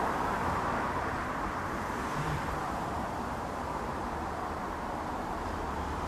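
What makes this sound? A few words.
vehicle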